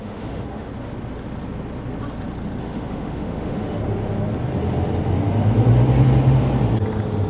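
Vehicle engine and road noise, a steady low hum that swells to its loudest about five and a half seconds in and then eases off.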